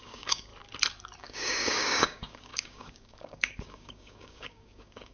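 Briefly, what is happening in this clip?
Close-miked eating of mutton marrow bone (nalli): wet chewing, lip smacks and sharp clicks.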